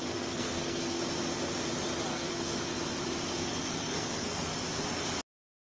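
Engine-room machinery of a bulk carrier running: a loud, steady din with a steady hum under it. It cuts off suddenly to silence about a second before the end.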